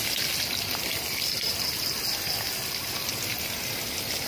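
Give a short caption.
Insects chirping in steady repeating pulses.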